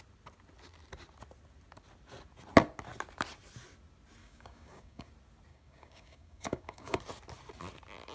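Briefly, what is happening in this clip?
Hands handling a small cardboard toy box and its cellophane wrap: scattered taps, crinkles and tearing sounds.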